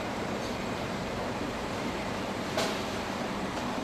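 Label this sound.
background noise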